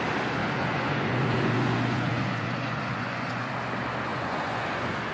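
Road traffic on the adjacent highway: steady tyre and engine noise from passing cars and pickups, with a low engine hum that fades out about four and a half seconds in.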